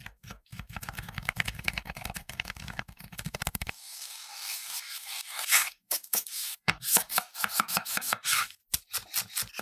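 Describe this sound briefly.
Close-miked food-preparation sounds in quick succession: fast runs of knocks and taps, scraping and rubbing, and short hissing stretches.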